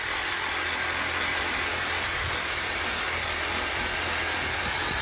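Cordless reciprocating saw running steadily, its blade cutting through the tail section of a large bluefin tuna, a constant motor hum.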